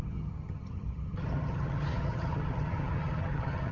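Car on the road: steady low engine and road rumble, which steps up suddenly to a louder, fuller road noise about one and a half seconds in.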